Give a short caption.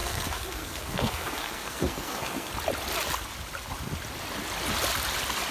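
Shallow seawater sloshing and splashing around the legs of children wading in the shallows, over the steady wash of small waves.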